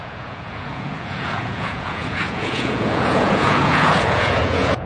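F-16 fighter jet taking off, its engine noise building as it speeds past and loudest from about three seconds in, then cutting off suddenly near the end.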